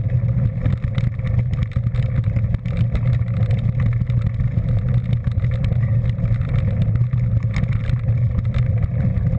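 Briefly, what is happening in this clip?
Steady drone of a moving vehicle: engine and road or wind noise with a strong low hum, holding an even pace without revving or stopping.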